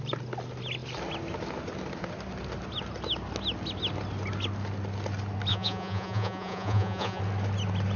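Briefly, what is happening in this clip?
A brood of young ducklings peeping.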